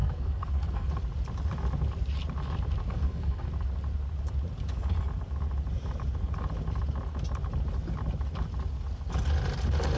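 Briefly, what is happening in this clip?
Jeep driving on a gravel road, heard from inside: a steady low rumble of engine and tyres.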